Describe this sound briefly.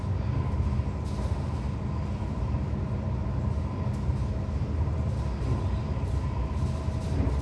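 Steady rumble of a moving passenger vehicle heard from inside the cabin.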